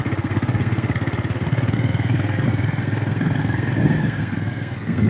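A vehicle engine running steadily, its firing heard as a fast, even low pulsing.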